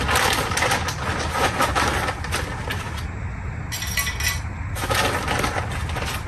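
Dry cherry wood chips rattling and rustling as they are poured from a bag into a Masterbuilt electric smoker's chip loader, in several bursts of light clattering.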